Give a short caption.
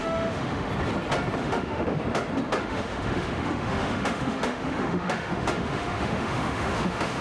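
A brief shrill whistle.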